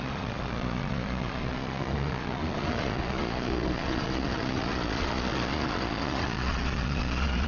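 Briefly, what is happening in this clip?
Diesel engines of Wright Gemini 2 double-deck buses on VDL DB300 chassis in street traffic: one bus pulls past close by.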